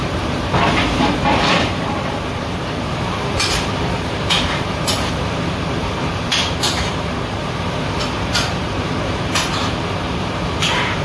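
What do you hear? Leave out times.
A cooking utensil scraping and clinking against a frying pan as bistek (Filipino beef steak) is stirred.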